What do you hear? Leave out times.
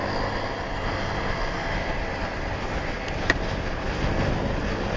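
A Honda Click scooter being ridden, its engine running under loud wind noise on the microphone.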